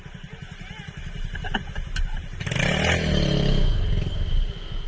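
Yamaha motor scooter's small engine idling with a steady low pulse, a few light clicks around two seconds in, and a louder engine swell about three seconds in that falls in pitch as it fades.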